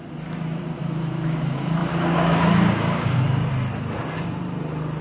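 A motor vehicle engine passing close by: its hum and rush of noise grow louder to a peak about two and a half seconds in, then fade.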